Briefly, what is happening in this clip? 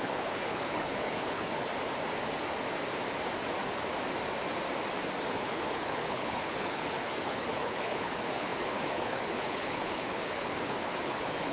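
River water rushing over rocky rapids: a steady, unbroken rush with no change in level.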